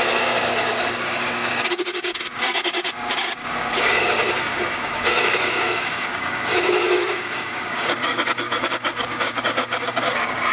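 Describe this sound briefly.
Wood lathe turning a wooden finial while a hand-held steel turning tool cuts and scrapes it: a rasping scrape of steel on spinning wood in several passes with short pauses between them. The lathe's motor hums steadily underneath.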